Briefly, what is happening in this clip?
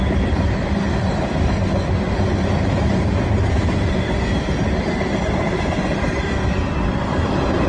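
Mixed freight cars of a Canadian National freight train (boxcars, covered hoppers and tank cars) rolling past close by: a steady, heavy rumble of steel wheels on the rails, with repeated clacks as the wheels cross rail joints.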